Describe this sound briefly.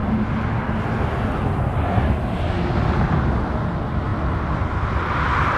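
Jet airliner engines rumbling as an aircraft passes.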